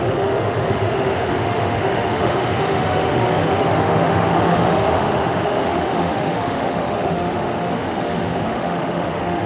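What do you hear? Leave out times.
Boeing 737-800's twin CFM56-7B turbofan engines running at taxi power as the airliner rolls past: a steady jet whine and rush, swelling slightly now and then, with a low hum that comes and goes.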